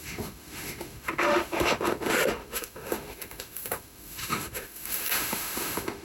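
Handling and opening a large cardboard gift box: the lid lifted and the crinkly wrapping inside rustled by hand, with a few light knocks and clicks. The loudest rustle comes about two seconds in.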